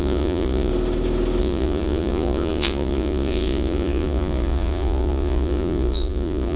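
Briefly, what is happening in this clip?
Steady hum and low rumble of a 2009 Orion VII NG city bus's drivetrain, heard from inside the passenger cabin.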